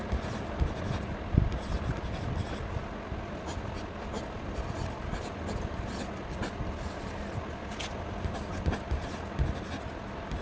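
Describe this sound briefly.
Graphite pencil scratching and rubbing on sketchbook paper in many short strokes as an outline is drawn.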